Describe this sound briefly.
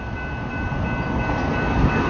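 Railway level crossing warning bells ringing steadily with the boom gates down, over a rumble of road traffic and an approaching train that grows louder.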